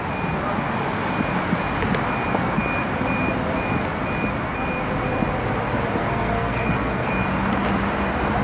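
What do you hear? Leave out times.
Class 33 diesel locomotives, each with a Sulzer eight-cylinder engine, running as they approach, their engine hum growing louder. A few sharp clicks and a faint, high, evenly repeating beep sound alongside it.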